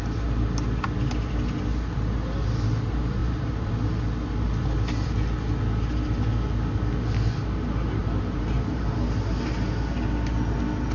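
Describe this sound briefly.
Steady low machine hum and rumble that does not change, with a few faint clicks over it.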